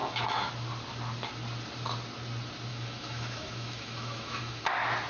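Kitchen knife cutting through bell peppers on a cutting board, with light cutting ticks and a sharp knock of the blade on the board about four and a half seconds in. Under it runs a steady soft hiss and a low pulsing hum.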